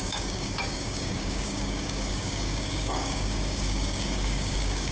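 Diced bacon sizzling gently in a frying pan over medium heat as its fat renders out, over a steady low hum. In the first second a metal spoon taps against the pan a few times.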